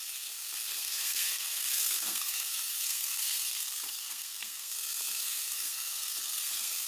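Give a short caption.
Mixed seafood, onion, garlic and carrot sizzling in hot oil in a black wok.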